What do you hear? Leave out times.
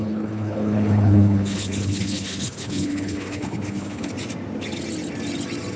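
Compressed air hissing from an air hose blown at a motorcycle cylinder block, in two long blasts with a brief break between them, over a steady low hum.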